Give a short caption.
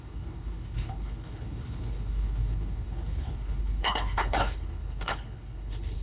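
Chef's knife slicing a red onion on a wooden cutting board.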